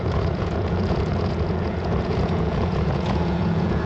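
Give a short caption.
Wind and road noise from riding an electric scooter along a paved city street.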